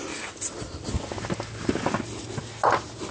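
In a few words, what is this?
handling noise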